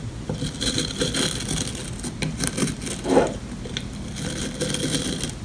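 Fingertips scratching and rubbing across the bristles of an antique hairbrush: faint, irregular crackly scratching.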